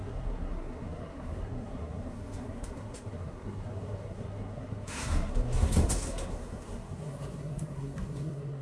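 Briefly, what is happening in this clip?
1960s FIAM hydraulic-roped elevator machinery.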